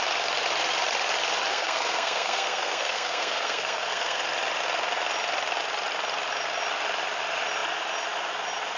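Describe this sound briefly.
Combine harvester's diesel engine running steadily as it drives along a narrow lane, heard from close behind.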